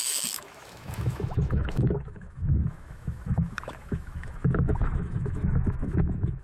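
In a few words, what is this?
water splashing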